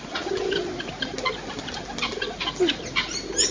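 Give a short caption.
Rock pigeons cooing over and over, with many short scattered taps and clicks and a few brief high bird calls.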